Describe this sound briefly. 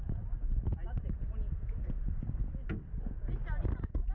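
Several people talking over a steady low rumble, with scattered knocks and clicks of scuba gear being handled.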